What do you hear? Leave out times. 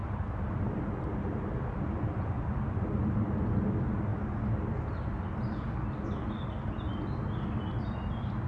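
A high-speed train on High Speed 1 running away into the distance.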